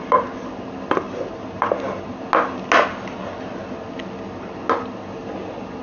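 A kitchen utensil knocking against cookware while mashed potato is scooped out and spread over the cod in the baking dish: about seven sharp, irregular knocks.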